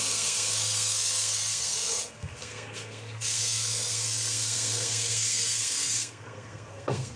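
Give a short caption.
Aerosol can of spray adhesive hissing in long, steady sprays onto foam insulation.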